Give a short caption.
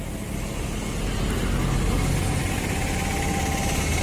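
An engine running steadily with a low rumble, growing gradually louder.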